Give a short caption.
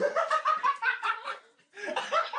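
A woman laughing hard in rapid bursts.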